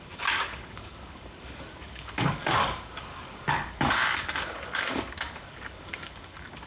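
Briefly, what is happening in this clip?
Scattered light clinks, knocks and rustles of a cordless drill and screws being handled.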